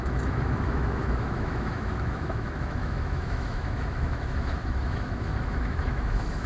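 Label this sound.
car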